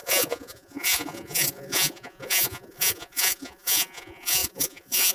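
Small hand ratchet fitted with a Torx bit clicking in short bursts, about two to three a second, as it is worked back and forth on a Torx screw of the engine cover.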